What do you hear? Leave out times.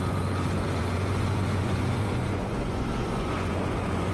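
Sonalika Tiger DI 50 tractor's diesel engine running steadily while the tractor drives along a road, a constant low hum with a faint high whine over it.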